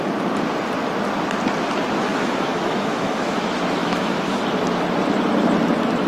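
Steady outdoor wind noise on the microphone, with a few short sharp clicks: one just after the start, as a tossed baseball lands in a leather glove, and a louder one about one and a half seconds in.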